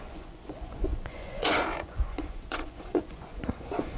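Handling noises of an embroidery hoop being turned around and refitted: a few light clicks and knocks, with a brief rustle or scrape about one and a half seconds in.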